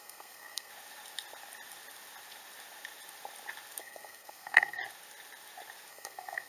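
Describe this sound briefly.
Underwater sound picked up by a submerged camera: irregular small clicks and crackles over a steady hiss.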